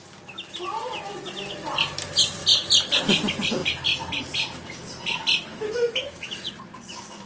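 Week-old baby chicks peeping, a busy run of short high peeps that is densest in the middle stretch.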